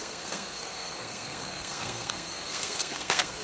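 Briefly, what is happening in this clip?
Insects droning steadily in a high, pulsing chorus.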